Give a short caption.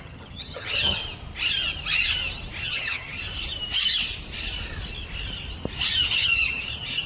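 A flock of parrots calling.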